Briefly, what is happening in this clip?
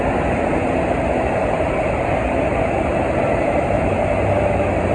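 Steady rushing of water from a FlowRider sheet-wave machine, a thin sheet pumped up the padded slope, with a low hum underneath.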